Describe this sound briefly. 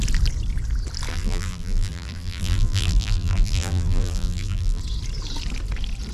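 Water from a garden hose pouring and splashing onto a mud-caked toy monster truck, rinsing off the dried mud.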